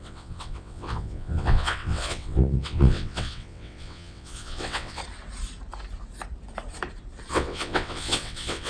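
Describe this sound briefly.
A sheet of paper being folded and creased by hand into a paper airplane against a wooden floor: faint, irregular rustling and crinkling with short clicks.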